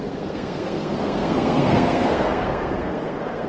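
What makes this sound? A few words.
ocean waves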